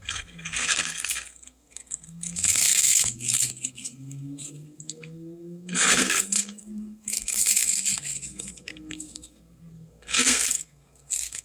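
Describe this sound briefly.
Crispy fried topping crushed and crumbled by hand over tacos.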